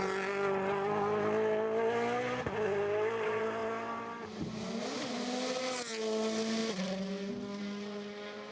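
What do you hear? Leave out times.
Rally cars at full attack on a tarmac stage. Their engines rev hard and rise in pitch through the gears, dropping back at each shift and under braking, again and again, with tyre squeal through the corners.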